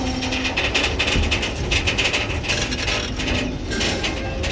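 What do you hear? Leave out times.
Loaded grain hopper cars of a freight train rolling slowly past on the rails, with short pitched squeals now and then.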